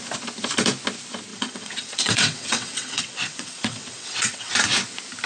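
Scattered clicks and light knocks of a screwdriver, screws and a circuit board against a sheet-metal bracket as an old power-supply board is unscrewed and lifted off its mount, with one louder knock about two seconds in.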